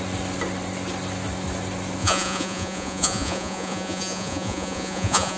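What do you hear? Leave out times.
Metal ladle stirring chicken and vegetables in an aluminium pot, knocking sharply against the pot's rim and sides a handful of times, over a steady low hum.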